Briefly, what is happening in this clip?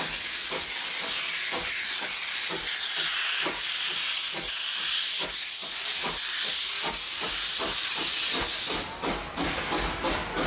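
Steady hiss of steam venting from narrow-gauge steam locomotives standing together.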